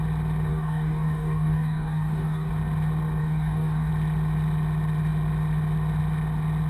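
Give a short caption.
Single-engine Cessna's piston engine and propeller droning steadily in level flight, heard loud inside the cabin: one strong low hum that holds a constant pitch, with a wide rushing noise above it.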